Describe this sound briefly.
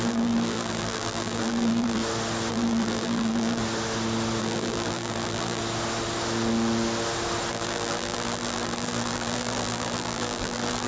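Model glider's nose motor and propeller running steadily under power, with air rushing past the airframe.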